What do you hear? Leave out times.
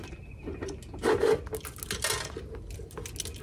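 Dry corn kernels spilling from the bottom of a deer feeder's hopper, pattering and rattling in uneven bursts, mixed with clicks of the feeder's plastic parts being handled.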